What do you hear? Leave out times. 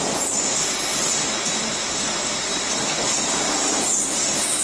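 Steady machinery noise from winery grape-handling equipment, a forklift tipping a bin of white grapes onto a receiving conveyor.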